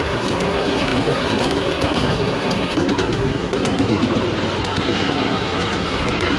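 Miniature passenger train running along the track, its wheels clicking irregularly over the rail joints above a steady rolling rumble.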